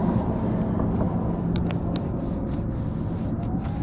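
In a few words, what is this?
car engine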